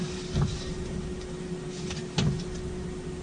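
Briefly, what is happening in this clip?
Water being poured into a seacock's hose to fill it for a leak test, the pouring sound rising in pitch as the tube fills.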